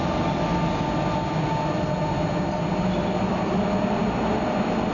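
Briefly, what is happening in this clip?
NS intercity coaches and their pushing 1700-class electric locomotive rolling past, braking as the train arrives: a steady heavy rumble of wheels on rail.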